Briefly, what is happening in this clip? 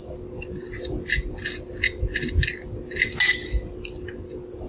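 Nuts, bolts and steel mounting brackets of a conveyor belt positioner being unbolted and handled by hand: a string of small metallic clicks and clinks, some ringing briefly.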